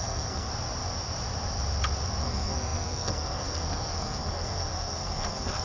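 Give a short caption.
Crickets trilling steadily in one unbroken high-pitched chirring, with a few faint clicks scattered through it.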